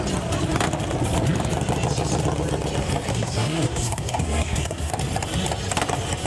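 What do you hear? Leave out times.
Custom Harley-Davidson bagger's V-twin engine idling, loud and steady.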